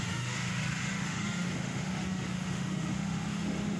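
Motorcycle engine running at a steady cruising speed, heard from the rider's own bike, with wind and road noise over it.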